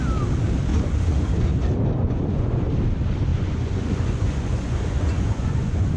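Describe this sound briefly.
Fast-flowing water rushing and churning through the whitewater channel of a jet-ski ride, a steady loud wash with a low rumble, with wind buffeting the microphone.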